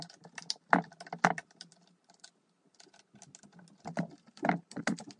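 Irregular light clicks and taps of a small screwdriver and fingers on a DJI Mavic Mini drone's plastic body as the tiny screws holding its top cover are undone, quieter for a moment near the middle.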